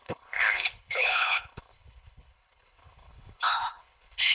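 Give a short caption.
Necrophonic spirit-box app on a phone, playing through the phone's speaker in answer to a question.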